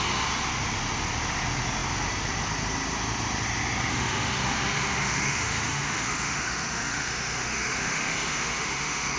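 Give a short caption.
Road traffic passing.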